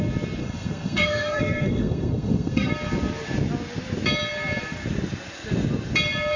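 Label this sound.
locomotive bell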